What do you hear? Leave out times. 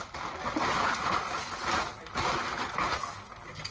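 Plastic packaging rustling and crinkling as items are handled.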